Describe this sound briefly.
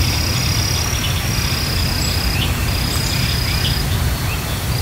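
Evening insect chorus.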